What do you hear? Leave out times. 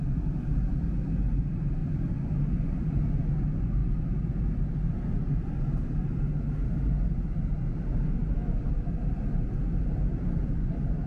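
Seoul Subway Line 2 train running, a steady low rumble with a faint hum that grows gradually louder.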